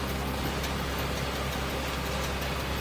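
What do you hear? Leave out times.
Diesel engines of rail-mounted tie-replacement machines running close by.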